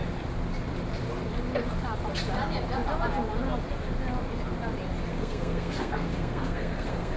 Taipei Main Station - Ticket office
Waiting in front of the Ticket office, Sony PCM D50 + Soundman OKM II
26 July 2013, ~14:00